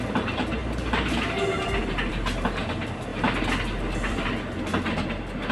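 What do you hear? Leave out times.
Commuter train passing close by.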